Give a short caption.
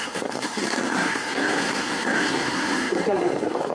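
Toyota 4Runner's engine revving up and down in bursts as it crawls up a steep rocky slope, its pitch rising and falling.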